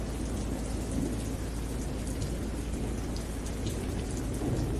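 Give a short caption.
Steady rain falling on wet pavement, with many small raindrop taps over a continuous low rumble of thunder.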